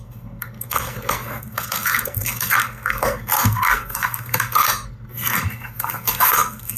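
Cardboard packaging insert being handled and folded open: irregular rustling, scraping and light taps, with sharper crackles about four and a half seconds in and near the end.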